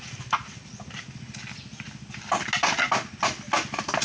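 A tool knocking on dry bamboo: one knock about half a second in, then a quick run of about nine sharp knocks from about halfway through, as openings are cut into a bamboo tube for a chicken feeder.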